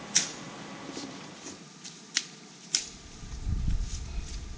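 A handful of sharp clicks and knocks spaced irregularly, over a faint background, with a low rumble coming up in the second half.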